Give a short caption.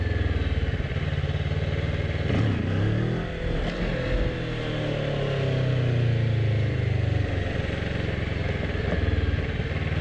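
Kawasaki ER-6f's 650 cc parallel-twin engine revving up and down several times as the bike accelerates and eases off.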